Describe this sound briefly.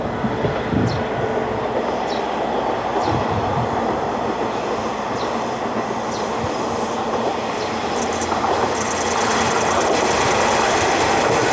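The 'Aru Ressha' diesel sightseeing train approaching and passing.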